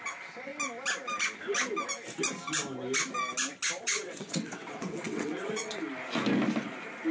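Squeaker in a stuffed monkey dog toy squeaking in a rapid run of about a dozen sharp squeaks as a bulldog bites down on it, from about half a second in until about four and a half seconds in.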